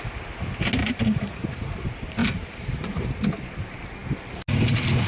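Small boat out on choppy sea: a low, uneven rumble of wind and water with a few thumps of the hull on the waves. Near the end it cuts suddenly to a louder, steady boat engine drone.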